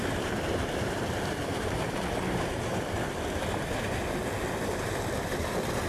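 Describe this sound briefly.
Fast, heavy spillway outflow rushing over rocks in a steady, unbroken noise.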